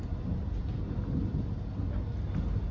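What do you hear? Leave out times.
Steady low rumble of an X'Trapolis electric train running over the tracks, heard from inside the carriage.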